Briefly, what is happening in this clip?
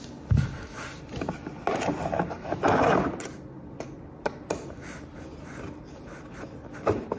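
Clunks, rustling and clicks from handling an Amazon Basics dumbbell rack and a Phillips screwdriver during assembly.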